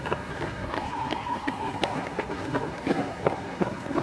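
Many runners' shoes striking an asphalt road in quick, overlapping footfalls as a pack of runners passes close by. A thin steady tone sounds faintly for about a second near the middle.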